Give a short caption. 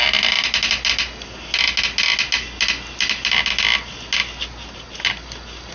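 Masking tape being pulled off the roll and pressed down: irregular runs of crackling clicks.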